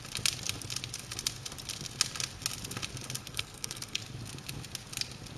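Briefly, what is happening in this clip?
Wood logs burning in an open fireplace, crackling with many irregular pops and snaps over a steady hiss and a low hum.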